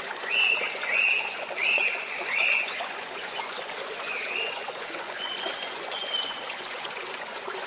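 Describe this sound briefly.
Nature ambience track of steadily running water.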